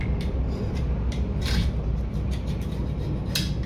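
A flat steel scraper blade scraping old gasket and rust off the flange of a rusty piston water pump's cylinder block, in short irregular strokes, the sharpest about three and a half seconds in. A steady low hum runs underneath.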